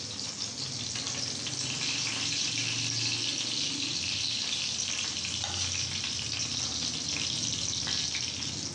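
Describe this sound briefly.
Chicken kababs shallow-frying in oil on a tawa griddle: steady sizzling with a fine crackle as water still cooks out of the patties. The sizzle is the sign they are not quite done; when it dies away, the kababs are ready.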